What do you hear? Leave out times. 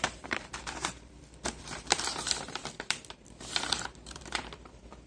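Plastic bag of dried mealworms being handled.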